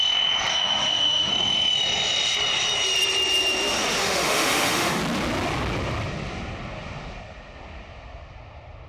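Hellenic Air Force F-4E Phantom II's twin J79 turbojets on landing approach: a high whistling whine at first, giving way about four and a half seconds in to a loud rushing noise as the jet passes low overhead. The sound then fades steadily as it moves away.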